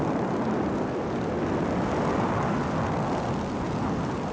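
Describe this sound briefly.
Steady, loud wind rushing over the camera microphone as the skydivers fall through the air.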